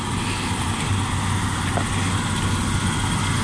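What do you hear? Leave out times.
Outdoor road ambience.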